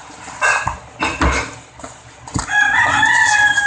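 A rooster crowing: one long, held call in the second half, the loudest sound. Earlier there are the rustles and knocks of a cardboard box and packaging being handled.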